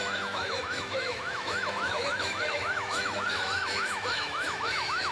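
Emergency-vehicle siren in fast yelp mode, its pitch sweeping up and down about four times a second.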